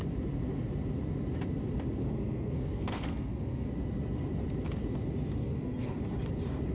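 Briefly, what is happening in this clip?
Steady cabin noise inside an Airbus A320neo airliner in flight: an even, deep rumble of engines and rushing air.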